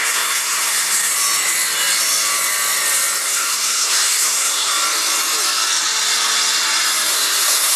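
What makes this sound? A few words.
jointer planer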